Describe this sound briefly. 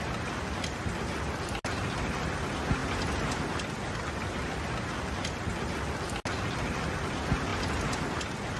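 Heavy rain pelting an asphalt parking lot and parked cars: a dense, steady hiss.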